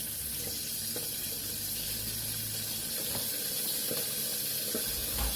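Steady sizzling hiss of fish frying in oil in a lidded pan on a gas stove, with a few light clicks and a soft bump near the end.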